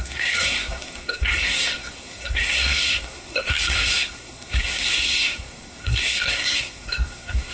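Silicone spatula folding flour and cocoa into thick chocolate muffin batter in a glass bowl: a wet scrape about once a second, with light clinks as the spatula meets the glass.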